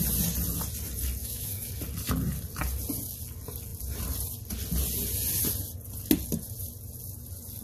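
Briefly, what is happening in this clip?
Rubber-gloved hands kneading, squeezing and pulling apart a thick wet paste of Comet cleaning powder mixed with Fabuloso and Ariel detergent in a stainless steel sink. The sound is an uneven run of wet squishing with soft crackles and dull low thumps.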